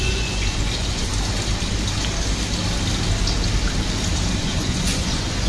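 Samsung EcoBubble top-load washing machine taking in water for its rinse: a steady rush of water pouring into the tub, with a low hum underneath.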